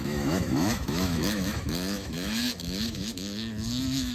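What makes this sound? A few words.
dirt bike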